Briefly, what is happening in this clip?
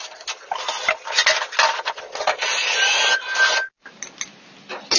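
Handling noise from reassembling an inverter welding machine: small clicks and rubbing as wire connectors are plugged onto the board.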